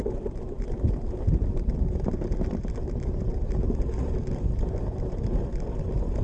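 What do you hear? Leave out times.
Cyclocross bike ridden fast over rough grass and dirt, heard from a handlebar-mounted camera: a steady rumble and rattle from the knobby tyres and frame on the bumpy ground.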